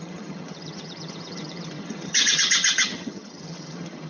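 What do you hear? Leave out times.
Steller's jays calling.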